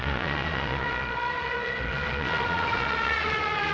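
Junkers Ju 87 Stuka dive siren screaming in a steady held wail that sags slightly in pitch near the end, over the rumble of the diving aircraft.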